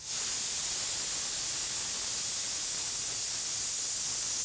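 A loud, steady hiss with no pitch to it, starting abruptly and cutting off abruptly after about four and a half seconds.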